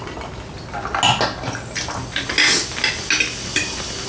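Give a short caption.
A metal fork clinking and scraping on a glass plate, with glassware tapping a glass tabletop.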